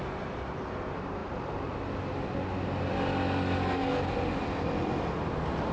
樂山, Shulin Dist., New Taipei City - Next to the railway
Next to the railway, traffic sound, The train runs through
Zoom H2n MS+XY